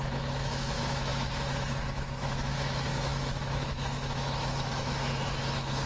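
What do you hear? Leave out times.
Claas Jaguar 960 forage harvester chopping maize, its engine running steadily under load with a low drone, mixed with the engine of the tractor pulling the forage wagon alongside.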